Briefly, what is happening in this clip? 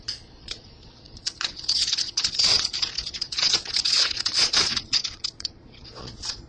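A foil trading-card pack wrapper being torn open and crinkled by hand.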